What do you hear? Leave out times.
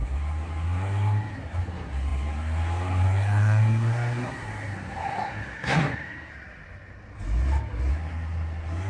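Mercedes-Benz Unimog 1250 truck's diesel engine pulling away.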